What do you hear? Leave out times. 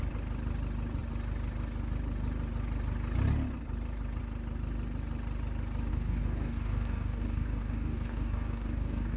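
A single-deck bus's diesel engine idling steadily at the rear, with a constant low rumble and hum.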